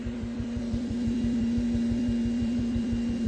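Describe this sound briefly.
Force/2 cellulose insulation blowing machine running with just the air on, blowing through the hose as it is knifed down into densely packed cellulose in a wall cavity.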